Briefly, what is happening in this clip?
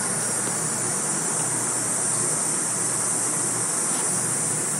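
Steady high-pitched insect chorus, faint and unbroken.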